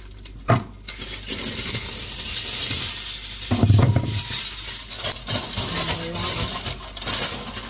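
Aluminium foil crinkling and rustling as it is unrolled and pressed around a bowl, with a dull thump about three and a half seconds in.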